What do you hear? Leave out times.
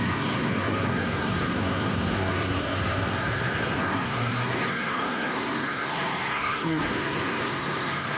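Racing motorcycle engine heard from on board at full throttle, its pitch climbing and falling as it accelerates and brakes through corners, with abrupt jumps in pitch at gear changes several times. Wind rush over the fairing hisses beneath it.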